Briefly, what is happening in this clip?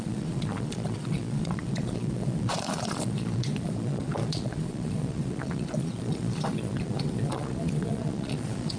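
A person tasting wine: wet mouth clicks as it is sipped and moved around the mouth.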